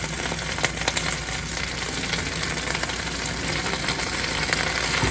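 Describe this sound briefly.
Fresh spinach leaves sizzling in a hot frying pan as more torn leaves are dropped in. The hiss is steady and grows a little louder over the stretch, with a few faint ticks.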